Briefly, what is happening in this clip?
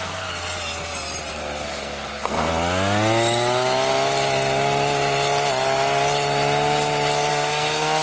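Petrol brush cutter fitted with a cutting disc.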